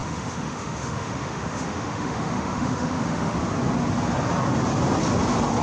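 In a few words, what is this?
traffic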